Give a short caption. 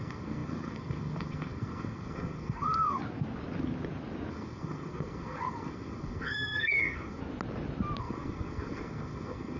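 Two-week-old snowshoe Siamese kittens mewing: short, high, arched cries, some alone and some in quick runs of two or three, with a couple of faint clicks among them.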